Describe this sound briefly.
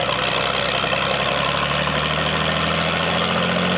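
International Harvester 766 six-cylinder diesel tractor engine running hard under load while pulling the sled, its note holding steady with small steps up and down.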